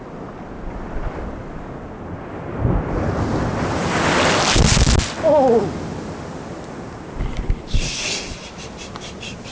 Royal National Park, NSW, Australia - Recording near a rockpool and then.. SPLASH!! (Summer)
I was trying to record the explosion of the waves splashing onto this rockpool, but the microphone and I very quickly were splashed on instead.
Recorded with an Olympus LS-5.
Lilyvale NSW, Australia, 23 January 2015, 07:00